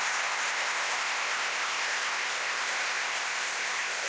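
Live comedy audience applauding steadily.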